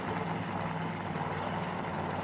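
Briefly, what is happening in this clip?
A V8 drag car's engine.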